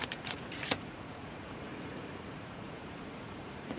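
A few soft clicks and rustles of hands handling a rhinestone strip and a candle, the loudest click about a second in, then quiet room tone.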